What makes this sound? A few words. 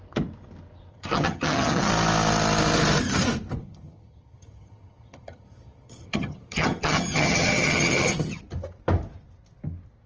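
drill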